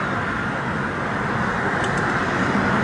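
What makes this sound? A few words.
traffic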